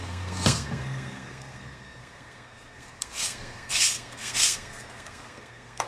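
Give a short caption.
Irregular clicks, taps and knocks of hands working on a Dell Inspiron 1750 laptop's plastic base and handling the machine, with a few louder clatters, over a steady low hum.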